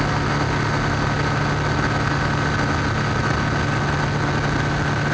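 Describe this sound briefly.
NG-6 ultralight airplane's engine and propeller droning steadily in level flight, heard inside the cockpit, a constant low hum under rushing noise.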